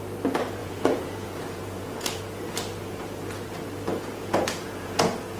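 Handheld squeegee working wet clear paint protection film over a motorcycle fuel tank's curve, giving about ten short, irregular clicks and ticks as it pushes the slip solution out from under the film. A faint steady hum runs underneath.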